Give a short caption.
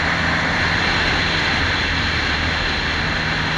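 Can-Am Spyder F3S three-wheeler under way, its Rotax 1330 three-cylinder engine running steadily at cruising speed under loud wind rush on the microphone.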